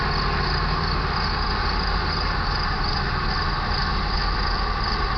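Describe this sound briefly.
Night insects chirping steadily in a fast, even pulse, faint throughout.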